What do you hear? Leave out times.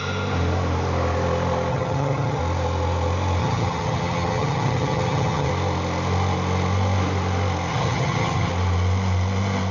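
Ferrari 458 Speciale's 4.5-litre V8 starting.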